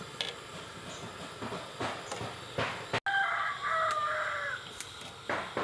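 A rooster crows once about halfway through, in one wavering call of about a second and a half. It sounds over the steady hiss and bubbling of water simmering in a wok, with a few sharp clinks of chopsticks against a wire strainer basket.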